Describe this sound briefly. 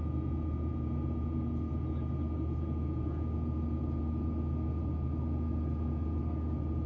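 Boeing 737-800 cabin noise in the climb, heard from a seat over the wing: the steady deep rumble of the CFM56-7B turbofan engines and airflow, with a thin steady whine above it.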